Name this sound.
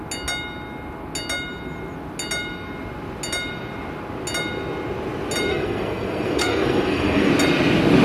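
crossing bell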